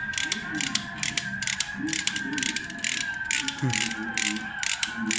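Ratchet wrench with a long extension clicking evenly, about three clicks a second, as it turns a bolt on the side of a motorcycle engine next to the flywheel.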